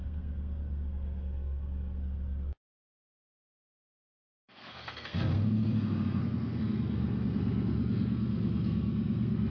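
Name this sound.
car exhaust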